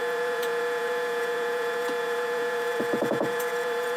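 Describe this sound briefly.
A metal spoon scooping flour out of a stainless steel bowl into a blender jar.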